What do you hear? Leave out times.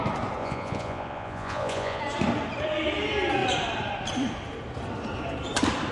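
Badminton rackets striking a shuttlecock during a doubles rally.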